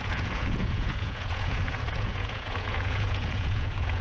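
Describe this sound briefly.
Steady, loud rumbling noise with a crackling hiss, of the kind wind buffeting a microphone makes.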